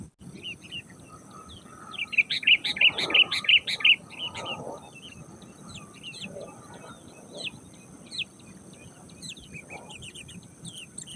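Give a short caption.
Sooty-headed bulbuls calling.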